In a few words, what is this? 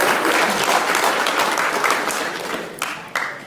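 applause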